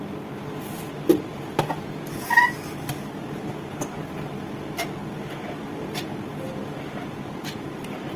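Stainless steel bowl and mixer-grinder jar being handled with soaked urad dal: scattered light clicks and knocks of steel, with one brief ringing clink about two seconds in.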